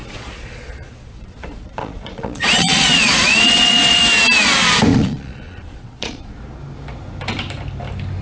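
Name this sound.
cordless drill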